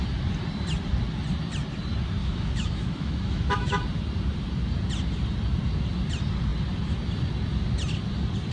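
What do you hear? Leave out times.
Distant rumble of a TAM Boeing 767's twin jet engines as the airliner taxis.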